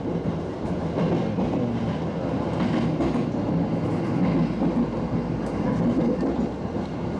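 Running noise inside a moving passenger train: a steady rumble of wheels on the rails, with a few faint clicks.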